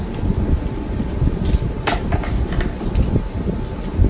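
Handling of school supplies, likely colored pencils going into a pencil case: a few light clicks and rustles over a steady low rumble, with the sharpest click about two seconds in.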